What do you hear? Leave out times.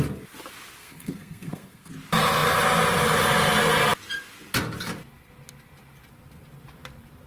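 Split firewood knocked into the firebox of a Kni-Co Trekker steel tent stove.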